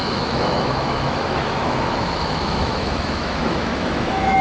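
A RET metro train pulls into the platform and slows to a stop alongside, with a steady rumble of wheels and running gear and a faint high whine that fades. A short steady high tone sounds near the end.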